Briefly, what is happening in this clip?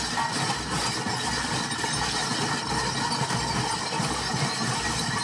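Experimental noise performance: a loud, dense, unbroken wall of noise with a fast, irregular flickering rumble in the low end.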